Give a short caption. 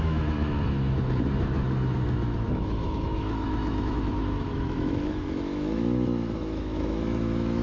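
Dirt bike engine heard from the rider's handlebar camera, its pitch rising and falling several times as it accelerates.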